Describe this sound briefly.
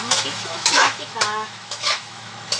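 A fork stirring pasta in a metal frying pan, making about seven short scraping strokes with a light clink or two, over a steady low hum.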